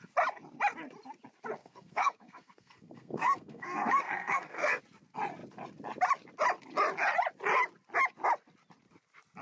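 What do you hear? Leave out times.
Dogs barking at a turtle in rapid runs of short, sharp barks with brief gaps.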